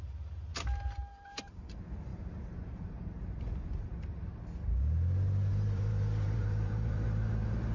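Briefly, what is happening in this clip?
Toyota 4Runner's 3.4-litre V6 idling.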